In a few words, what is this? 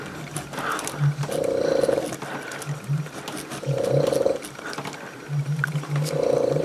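pet breathing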